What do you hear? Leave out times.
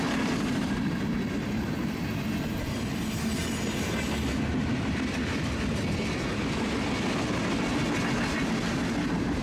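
A freight train of tank cars rolling past at close range: a steady rumble of wheels on the rails, with a few brief high-pitched squeals.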